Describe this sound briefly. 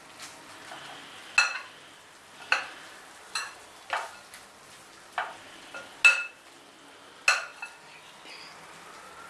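A spoon tossing bhel puri (puffed rice and crisp namkeen coated in chutney) in a glass bowl.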